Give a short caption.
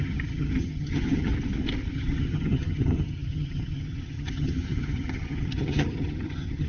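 Mountain bike ridden fast down a rocky dirt trail: wind rushing over the camera microphone and tyres rolling over dirt and rock, with frequent short rattles and knocks from the bike over bumps.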